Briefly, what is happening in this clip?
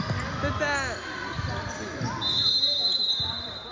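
Basketball being dribbled on a hardwood gym floor during play, with players' and spectators' voices calling out, echoing in a large gym.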